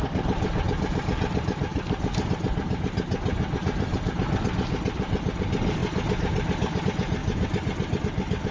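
Small fishing-boat engine running steadily with a fast, even pulse.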